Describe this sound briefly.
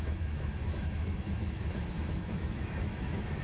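Mixed freight train of tank cars, hoppers and boxcars rolling past close by: a loud, steady rumble of steel wheels on the rails.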